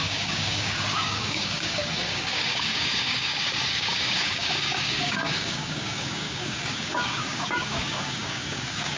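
Pork belly deep-frying in hot oil: a steady sizzle that grows louder for about three seconds midway. A few sharp metal clinks come in the second half.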